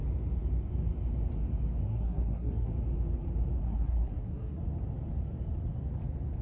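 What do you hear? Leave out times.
Steady low engine and road rumble heard from inside a moving tour bus.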